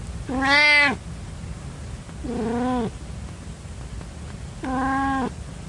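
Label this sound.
cat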